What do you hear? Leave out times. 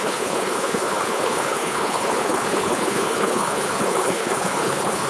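A colony of honeybees buzzing steadily around their wooden hives.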